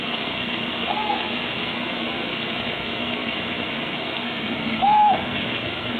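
Tawny owl calling: two short, arched hoots about four seconds apart, the first faint and the second louder. Behind them is a steady hiss.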